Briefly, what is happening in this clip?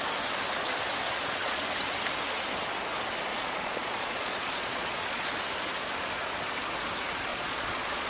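Steady rushing splash of a garden fountain or water feature.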